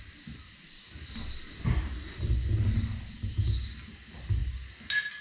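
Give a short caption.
Cutlery and crockery clinking at a meal: a few sharp clinks of metal on plate and several dull knocks, with a steady high-pitched drone behind.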